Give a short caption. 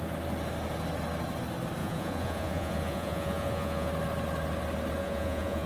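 Kubota DC-93 rice combine harvester's diesel engine running steadily under load as the machine crawls through deep mud, a continuous low drone that swells slightly at times.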